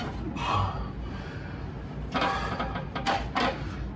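Light metallic clicks, knocks and scrapes as an NV3550 transmission on a transmission jack is nudged into line with the bell housing, with two sharper knocks about three seconds in.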